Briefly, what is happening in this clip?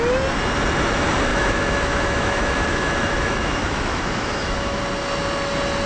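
Onboard audio of an R/C model F-16 in flight: a steady rush of air over the microphone with the model's motor whine on top.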